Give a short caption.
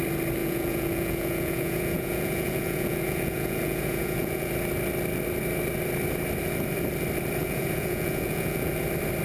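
Suzuki M800 V-twin motorcycle engine running steadily at cruising speed, with wind rush over the on-bike camera.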